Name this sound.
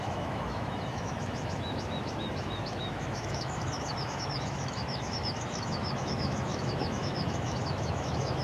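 jet airliner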